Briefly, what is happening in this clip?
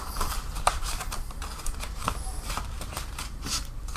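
Paper and card rustling and scraping as a printed card is slid into a paper envelope, with irregular light clicks and taps from handling a clear plastic disc case.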